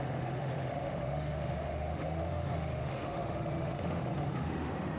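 Diesel engines idling with a steady drone: a pro stock pulling tractor stopped at the end of its pull, and a skid steer engine running as it drives up to the sled. A single sharp click about two seconds in.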